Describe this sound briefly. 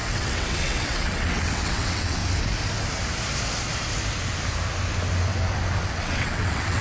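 Wind buffeting a mobile phone's microphone: a steady low rumble under a hiss.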